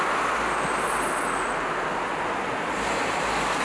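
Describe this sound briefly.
Waves washing.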